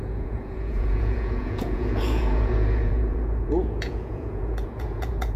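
Glass jar's screw lid being twisted open by hand, with a sharp click about one and a half seconds in followed by a brief hiss, and a run of small clicks near the end as the lid comes free. A steady low rumble runs underneath and swells in the middle.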